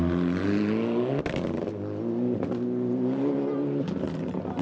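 Mitsubishi Lancer Evolution rally car's turbocharged four-cylinder engine accelerating hard on gravel. The note rises, breaks briefly at an upshift about one and a half seconds in, rises again, then drops away about four seconds in. Sharp crackles follow near the end.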